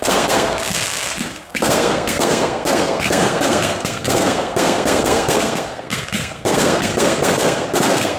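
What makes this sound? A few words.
fireworks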